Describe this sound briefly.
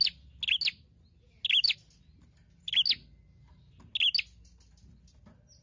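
A prenjak (tailorbird) calling.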